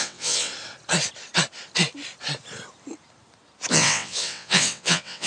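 A person gasping for breath in short breathy bursts about twice a second, with a pause about halfway through and then more gasps and a falling groan, like someone coming round after nearly drowning.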